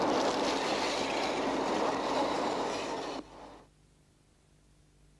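Cockpit escape reel paying out its metal band through its braking mechanism as a person descends from the 747 cockpit: a loud, steady mechanical rush that stops about three and a half seconds in, when the descent ends, leaving a low steady hum.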